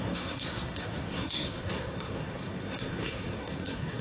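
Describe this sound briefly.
Crispy fried shrimp crunching as it is eaten and pulled apart by hand.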